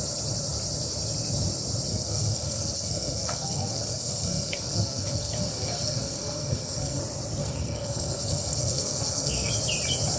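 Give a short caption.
Steady high-pitched chorus of insects in the yard, with a low background rumble beneath it.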